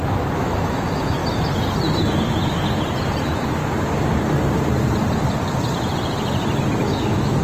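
Outdoor ambience: a steady rush of background noise with small birds singing over it twice, the second a quick trill about six seconds in.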